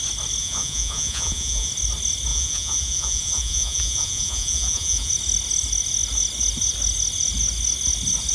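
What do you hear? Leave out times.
Night chorus of insects and frogs after rain: several steady, high-pitched trills layered together, one of them pulsing rapidly, over a low rumble.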